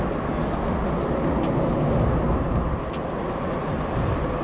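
Steady rumble of road traffic on the bridge overhead, with faint light ticks scattered through it.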